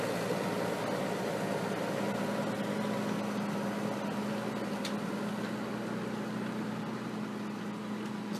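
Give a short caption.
New Holland tractor's diesel engine running steadily under load while pulling a reversible plough through the soil.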